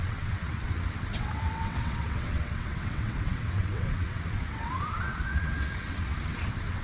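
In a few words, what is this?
jungle ambience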